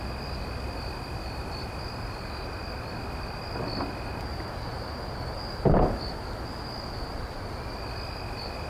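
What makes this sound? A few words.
owl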